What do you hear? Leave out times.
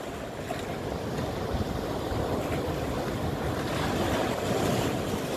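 Ocean surf breaking over shoreline rocks: a continuous wash of waves.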